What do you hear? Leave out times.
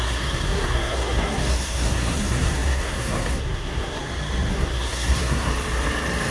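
Belt grinder running with a steel knife blade held to its abrasive belt: a steady motor hum under a hissing grinding rasp.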